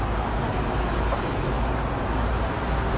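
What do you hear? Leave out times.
Steady city road traffic noise: cars and buses passing on a busy street, a continuous low rumble.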